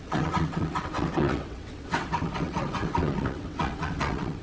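Chef's knife chopping herbs on a wooden cutting board: a string of irregular knocks, the loudest about one and a half seconds in.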